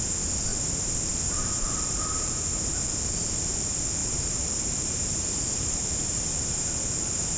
Stereo field recording taken at 6:30PM deep in the woods of rural North Carolina on the eastern seaboard of the United States. Largely free of human sounds.